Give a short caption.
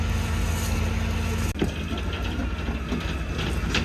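Flatbed truck's engine running steadily while a car is pulled up onto the bed.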